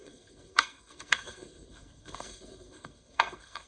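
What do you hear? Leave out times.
Paper flour bag rustling in a few short sharp crackles as flour is poured from it into a Thermomix's stainless steel mixing bowl.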